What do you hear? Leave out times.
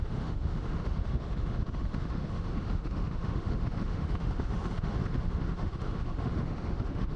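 Kawasaki Versys 650's parallel-twin engine running at a steady highway cruise, mixed with wind and road noise, as heard from on the bike.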